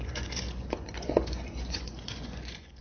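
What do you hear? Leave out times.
Close-miked snipping, cracking and crunching of a boiled crab's shell as it is cut with scissors and bitten open.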